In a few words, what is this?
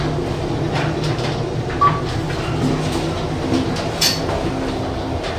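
lift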